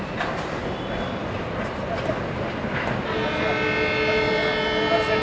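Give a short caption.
Container-laden freight flat wagons rolling past at speed, a steady noise of wheels on rail.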